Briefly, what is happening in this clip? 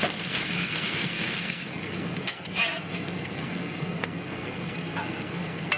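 Bacon strips and butter-soaked French toast sizzling steadily on a hot cast-iron plancha, with short pops of spitting fat.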